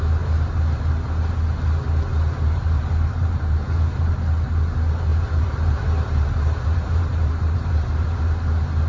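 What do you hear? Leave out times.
A boat's engine running steadily at cruising speed, a loud low drone mixed with the rush of wind and wake water.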